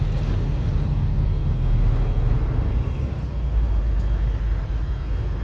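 Diesel engine of a heavy crane lorry running as the truck drives in and pulls up, a steady low rumble, with a short hiss near the end.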